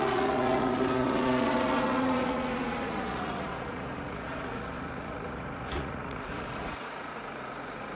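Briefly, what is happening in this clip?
Gyroplane's engine and pusher propeller running steadily at high power.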